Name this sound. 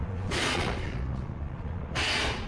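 breathing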